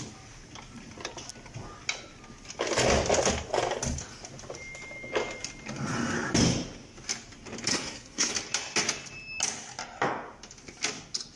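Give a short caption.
Clicks, knocks and rattles of an HP LaserJet 1320 printer's plastic casing and metal frame being handled and worked on with a screwdriver.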